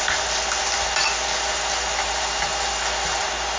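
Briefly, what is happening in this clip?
Minced meat and onion sizzling steadily in a nonstick frying pan while a wooden spoon stirs and scrapes through it, with scattered light knocks of the spoon against the pan.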